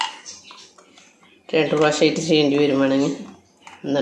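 A woman speaking briefly in the middle. Before that, a few faint knocks as pieces of cooked beetroot are dropped into a steel mixer-grinder jar.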